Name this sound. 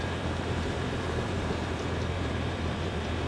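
vehicle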